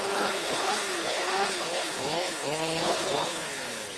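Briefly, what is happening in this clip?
Stihl MS231 two-stroke chainsaw revving up and down over and over as it cuts branches off felled pine trunks, falling back toward idle between cuts.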